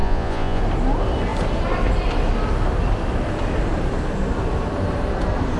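Moving escalator running with a steady low rumble, under indistinct chatter from people around it.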